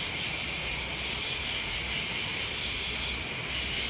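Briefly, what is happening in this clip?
Night chorus of crickets and other insects, a steady high-pitched trilling with a slight pulsing, over a faint low rumble.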